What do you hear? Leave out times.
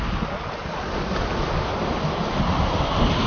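Small waves washing up onto a sandy beach.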